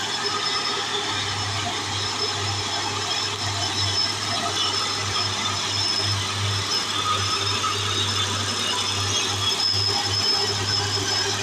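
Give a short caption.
Heavy diesel trucks climbing a hill, their engines labouring under load with a steady, low, pulsing note.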